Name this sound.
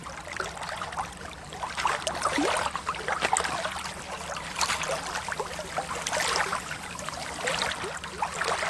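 water lapping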